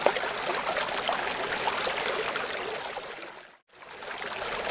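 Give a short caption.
Steady rush of running water with fine splashing.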